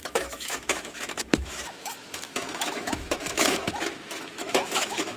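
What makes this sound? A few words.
sheet metal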